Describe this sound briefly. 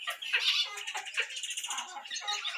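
Many small aviary birds chirping and twittering at once, their calls overlapping.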